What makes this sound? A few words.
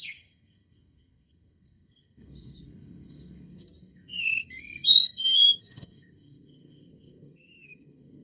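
songbird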